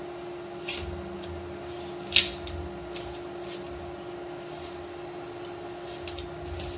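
Hands rubbing oil into dry flour in a metal bowl, mixing bhatura dough before any water goes in: soft repeated scuffs and rustles, with one sharper click about two seconds in. A steady low hum runs underneath.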